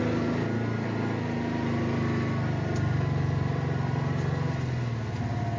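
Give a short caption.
Kawasaki Teryx4 side-by-side's V-twin engine running at low speed while driving, its pitch stepping up and down a little with the throttle.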